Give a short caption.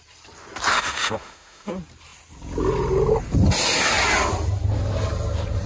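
African elephants stripping and chewing marula tree bark: scattered sharp cracks and snaps of bark and wood, a few of them loud, over quieter crunching.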